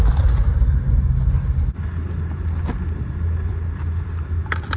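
Steady low machine hum that shifts slightly about two seconds in, with a few light metallic clicks near the end as the gear shafts of a broken manual transmission are handled among loose metal debris.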